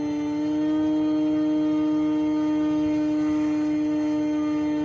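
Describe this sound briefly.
Model airplane's motor and propeller running up while the plane is held by hand.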